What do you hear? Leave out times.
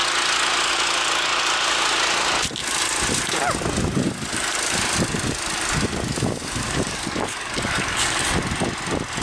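The Lifan 18.5 hp petrol engine of a homemade karakat running under load as it pushes through deep snow.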